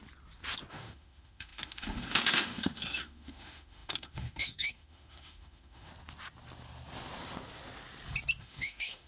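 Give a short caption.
Lovebirds giving short, high chirps.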